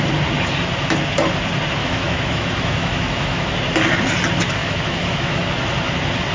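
A slotted metal spatula stirring thick cream masala around seekh kebabs in a pan, with a few light clicks against the pan about half a second in and again around three and a half seconds in, over a steady background hum.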